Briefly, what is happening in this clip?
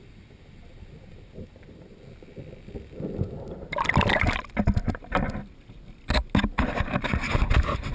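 Muffled low underwater water noise from a GoPro held below the surface.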